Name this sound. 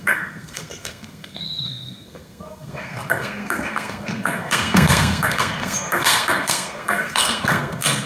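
table tennis ball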